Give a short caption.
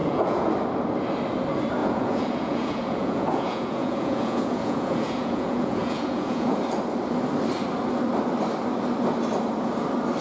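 Em-type (81-704/705/706) Leningrad metro train running into the station and slowing to a stop.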